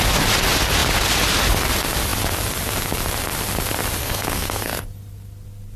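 Hiss and crackle of an old film soundtrack, with scattered clicks, gradually fading and cutting off to silence about four and a half seconds in.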